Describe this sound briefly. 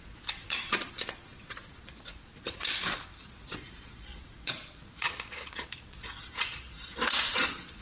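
Aluminium snap frame's spring-loaded edge profiles being pressed and flipped by hand, giving a series of sharp clicks and snaps at irregular intervals, some in quick pairs.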